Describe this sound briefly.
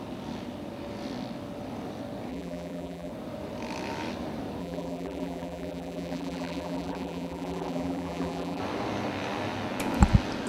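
A field of 70cc mini moto engines running together at a distance as a steady low hum.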